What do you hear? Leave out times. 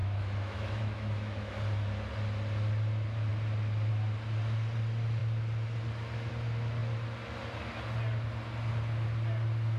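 Oliver 77 Row Crop tractor's six-cylinder engine working hard under load, pulling a weight-transfer sled.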